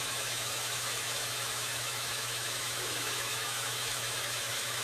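Ground-beef siopao filling sizzling steadily in a pan, as an even hiss with a low steady hum underneath.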